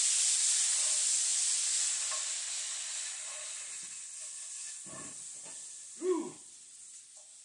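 Green beans sizzling in oil in a frying pan, the sizzle slowly dying down. A short, louder sound comes about six seconds in.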